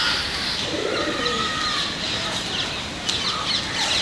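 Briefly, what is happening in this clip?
Birds chirping.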